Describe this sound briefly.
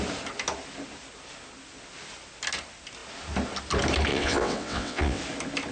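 Single-stage reloading press with a Lyman Universal decapper die being worked by hand to punch the spent primers out of fired 5.56 military cases: metal clicks and knocks from the press and the brass, coming in several short bunches.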